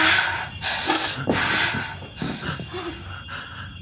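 A person gasping and breathing hard in fright: a run of sharp, ragged breaths, loudest in the first two seconds, with a few short faint whimpers.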